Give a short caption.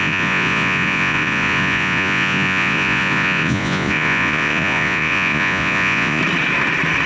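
Steady running noise of a rail vehicle travelling along the track, its motor drone and wheel noise continuous.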